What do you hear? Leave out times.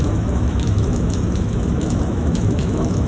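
Heavy rain pattering steadily on pavement.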